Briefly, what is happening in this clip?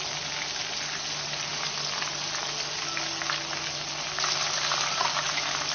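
Batter-coated chicken drumsticks deep-frying in sunflower oil in a cast-iron kadai over a low flame, giving a steady sizzle flecked with fine crackles.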